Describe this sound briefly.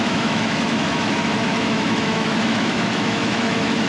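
John Deere self-propelled forage harvester running steadily under load, its heavy diesel engine and cutterhead going as chopped corn silage blows into a truck box.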